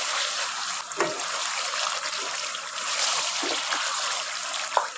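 Mutton sizzling steadily in hot ghee in a karahi, the yogurt's water cooked off so the meat is now frying in the fat. A wooden spoon stirring it knocks against the pan a couple of times.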